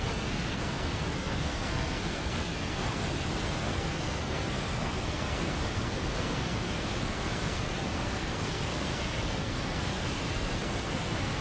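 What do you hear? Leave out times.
Steady roar of a large waterfall in flood: the Orange river's muddy torrent pouring over Augrabies Falls and churning in the gorge below. The loud, even rush does not let up.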